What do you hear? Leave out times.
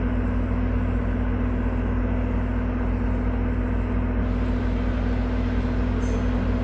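DE10 diesel locomotive idling with a steady hum.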